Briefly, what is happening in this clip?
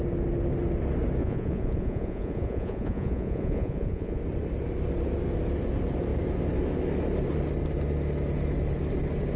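Motorcycle riding at a steady speed: the engine running under wind and road noise.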